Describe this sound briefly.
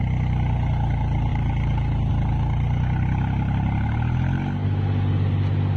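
Swaraj 735 FE tractor's three-cylinder diesel engine running steadily, heard close from the driver's seat.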